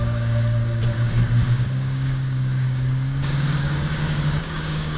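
Jet ski engine running with a steady hum over the rush of water and wind. About three and a half seconds in it picks up, rising in pitch as the rush of spray grows louder.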